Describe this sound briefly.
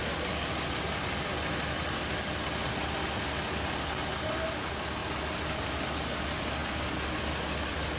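Ford Transit van's engine idling steadily, a constant low hum under an even hiss.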